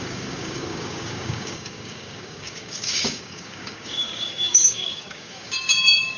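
Metallic clinking with a ringing tone, metal striking metal several times a second, starting about three and a half seconds in and growing busier near the end. Before it there is a steady background noise and a brief hiss about two and a half seconds in.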